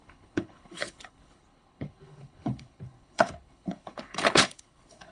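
Hair-product bottles and hair tools knocking and clattering as a hand rummages through a plastic bin in a dresser drawer: a string of irregular clicks and knocks, loudest about four and a half seconds in.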